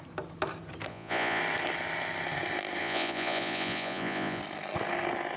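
A few clicks as a 3.5 mm aux jack is pushed into a monitor's audio input. About half a second in, a loud, harsh buzzing noise starts from the monitor's built-in speaker and keeps on, a little louder in the second half. It is interference noise picked up through the aux cable while its other end is left unconnected, with the monitor volume at full.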